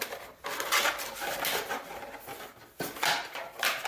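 Stacks of paper QSL cards being slid and pushed by hand into a 3D-printed plastic card box: several short rustles and scrapes with light knocks against the box walls, loudest about a second in and again near the end.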